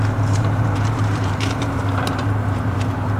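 Tow vehicle's engine idling steadily, with a few faint light clicks over it.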